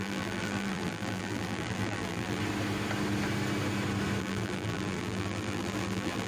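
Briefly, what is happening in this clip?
An engine idling steadily, a low even hum, with a few faint clicks and taps from hand work on the air-conditioning housing.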